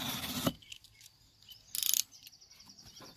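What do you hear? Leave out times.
A knife slitting packing tape along a cardboard shipping box.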